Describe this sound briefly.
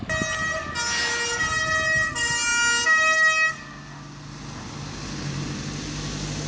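A fire-service vehicle passing close.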